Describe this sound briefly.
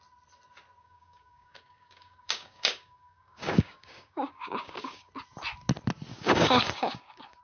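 Handling noise close to the microphone.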